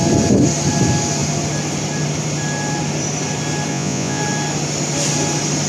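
Truck reversing alarm beeping about once a second over a steady engine hum, with a brief thud about half a second in.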